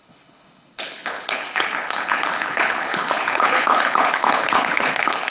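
Audience applauding, starting suddenly about half a second in, with individual hand claps standing out in a dense irregular patter.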